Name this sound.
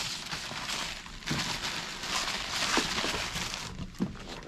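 paper drape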